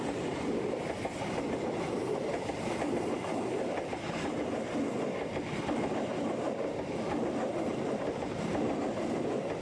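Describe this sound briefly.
A diesel-electric locomotive-hauled passenger train passing close by, its wheels rumbling and clattering over the rails.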